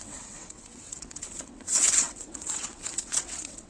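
A knife cutting through a loaf of soft bread rolls on its wrapper, giving faint crinkling and tearing rustles, loudest about two seconds in.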